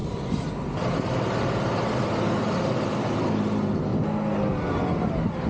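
Large farm tractor diesel engines running steadily, with a broad hiss that joins about half a second in.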